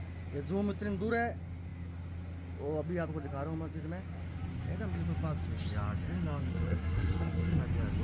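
Untranscribed voices of people talking, over the steady low hum of a vehicle engine; the voices grow louder near the end.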